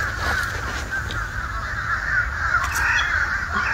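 Steady background chatter of many birds calling together, a dense mass of short wavering chirps, with a low rumble underneath and a few faint clicks.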